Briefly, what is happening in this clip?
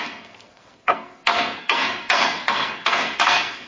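Hammer striking a steel chisel wedged in the pinch-bolt slot of a rusty steering knuckle, spreading the clamp to release the ball joint stud.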